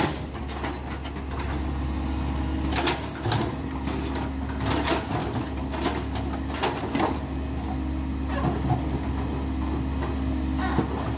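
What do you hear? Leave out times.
Komatsu hydraulic excavator's diesel engine running steadily while the steel bucket digs rock.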